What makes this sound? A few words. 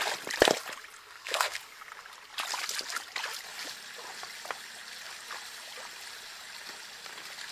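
water splashing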